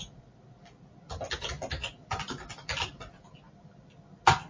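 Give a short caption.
Typing on a computer keyboard: three runs of quick keystrokes.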